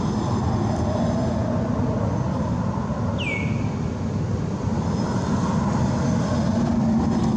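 Steady rumbling outdoor background noise, with a single short high squeak that falls in pitch about three and a half seconds in.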